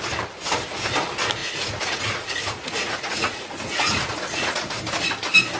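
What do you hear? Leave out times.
A small knife scraping along a freshly cut cinnamon stick as the bark is worked loose for peeling: quick, irregular scratchy strokes.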